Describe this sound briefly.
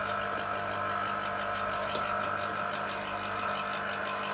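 Small electric citrus juicer running steadily while an orange half is pressed down onto its spinning reamer.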